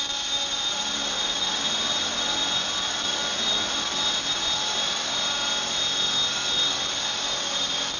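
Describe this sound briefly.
Align T-Rex 500 electric RC helicopter in flight: a steady high-pitched whine from its motor and gears over the rush of the rotor blades.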